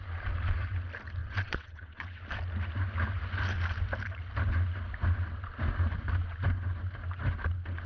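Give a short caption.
100-litre windsurf board planing at speed over choppy water: a continuous rush of water and spray along the hull with frequent slaps and knocks as it hits the chop, heard from a camera mounted on the board's deck.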